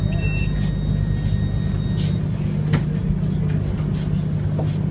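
Steady low hum inside a tram standing still, with a single sharp click about three seconds in.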